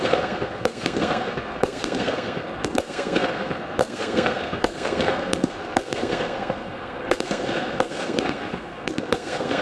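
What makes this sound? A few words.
firework battery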